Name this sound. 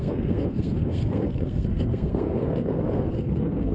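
wind noise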